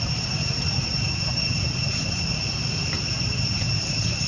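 A steady, high insect drone with two unchanging pitches, over a low, steady rumble.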